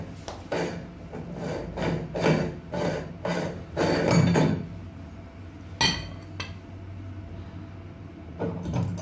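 Gritty metal scraping strokes, about two a second, as the retaining ring of a hand meat grinder is twisted loose against crushed stress-ball bead grit, followed by a sharp metallic clank about six seconds in as the ring comes free.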